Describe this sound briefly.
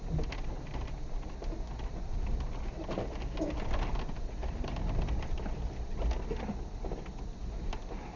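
Off-road vehicle's engine running with a low, uneven rumble on a rough trail.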